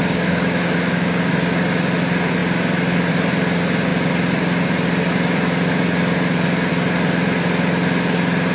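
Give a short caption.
Diamond DA20 light aircraft's piston engine and propeller droning steadily in cruise flight, a constant low hum over an even hiss of rushing air.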